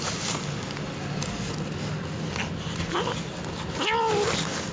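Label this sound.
cat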